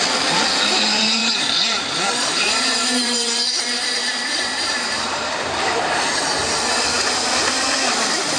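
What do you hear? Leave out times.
Radio-controlled speedboats racing on a pool, their small motors whining and rising and falling in pitch as they speed up and turn, over a steady rush of water and spray.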